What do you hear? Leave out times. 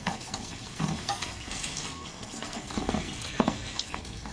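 Hens and a duck pecking rice off a board, a scatter of light taps and clicks, with a few brief soft calls from the birds now and then.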